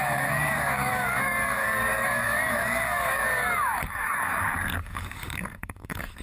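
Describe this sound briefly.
Tarantula X6 quadcopter's four motors and propellers whining, heard from the camera mounted on the drone, several pitches wavering up and down together as the throttle changes.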